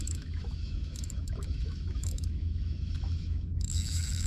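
Small boat on the sea: a steady low rumble with bursts of water and wind hiss, the loudest near the end.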